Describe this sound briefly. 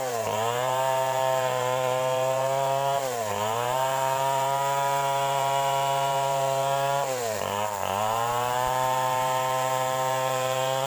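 Two-stroke Stihl chainsaw running at high revs while cutting into a wooden log.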